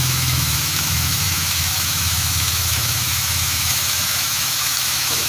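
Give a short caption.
Chopped chicken sizzling in a steel pan over a wood fire: a steady frying hiss with a low, even rumble underneath.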